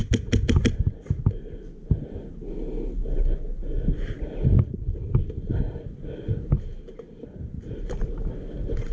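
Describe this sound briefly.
HPA airsoft rifle (Krytac MK18 with a Wolverine Gen 2 air engine) firing: a quick full-auto burst of about a dozen shots early on.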